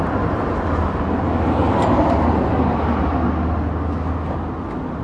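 Road traffic passing: a steady rush of engine and tyre noise with a low engine hum, swelling about two seconds in and then slowly fading.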